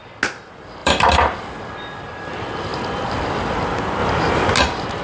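Sharp metal clicks and taps of pliers working a small car door-lock part: one about half a second in, a louder quick cluster half a second later, and two more near the end, over a faint steady background noise.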